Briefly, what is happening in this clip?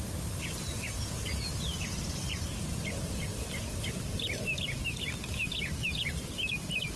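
Northern mockingbird singing: a run of changing phrases of chirps, slurred whistles and quick repeated notes, over a steady low rumble.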